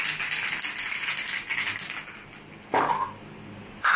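Aerosol spray-paint can being shaken, its mixing ball rattling about five times a second, fading out after about two seconds. A single sharp click follows about three seconds in.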